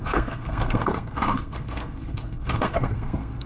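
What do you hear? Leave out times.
Cardboard trading-card box being handled and a foil card pack laid on the table.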